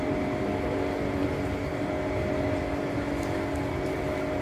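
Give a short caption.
Steady mechanical hum with several held tones over a low rumble.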